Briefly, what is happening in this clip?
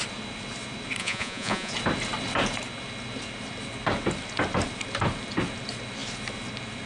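Irregular light clicks and knocks as a litter of three-week-old golden retriever puppies crowd round and jostle a plastic dish.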